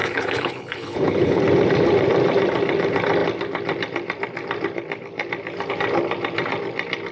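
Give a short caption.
Electric meat grinder running and crushing round cookies fed through its metal hopper.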